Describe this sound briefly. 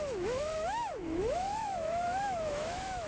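FPV quadcopter's brushless motors and propellers whining as it flies.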